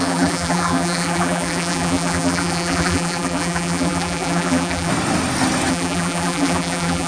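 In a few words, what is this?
concrete mixer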